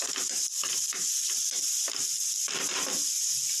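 Chopped onion and green chillies sizzling in hot oil in a frying pan, with a steady high hiss. A wooden spatula scrapes and stirs across the pan in repeated strokes, a few a second.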